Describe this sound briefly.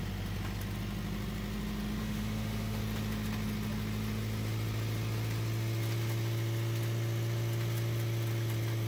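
Engine of an open-sided vehicle running while under way.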